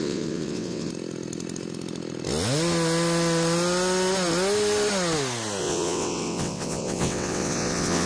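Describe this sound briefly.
Dolmar 7900 two-stroke chainsaw with an 18-inch bar and square-ground chain, making the back cut through the trunk of a big, very hard old beech. It runs at full throttle under load, with the revs dipping and dropping back several times between passes.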